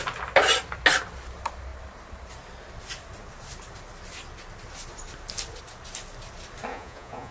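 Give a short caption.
Kitchen knife chopping carrots on a wooden cutting board: single sharp chops at irregular intervals.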